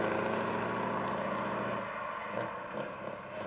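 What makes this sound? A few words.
truck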